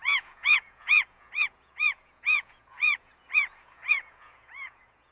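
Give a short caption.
Northern mockingbird singing.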